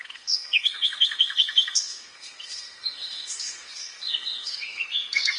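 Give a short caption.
Songbird singing loud, varied phrases of fast trills, rapidly repeated notes and a few held whistles.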